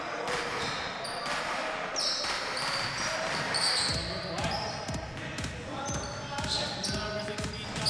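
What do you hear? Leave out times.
Basketball being dribbled on a hardwood gym floor, with players' and spectators' voices echoing in the hall.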